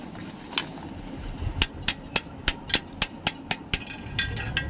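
Sharp metal clicks, about four a second for two seconds, then a few short ringing metallic chirps, from a hand tool prising out the clutch release bearing's locking clips on a Tata 407 truck.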